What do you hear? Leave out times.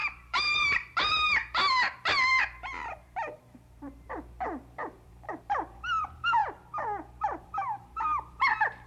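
A puppy crying.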